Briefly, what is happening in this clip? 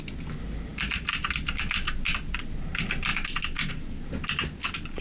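Computer keyboard typing: three quick bursts of key clicks, faint.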